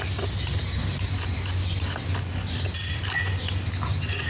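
Small carving knife shaving chips from a mahogany kuksa cup: irregular short cuts and clicks of the blade in the wood, over a low steady hum.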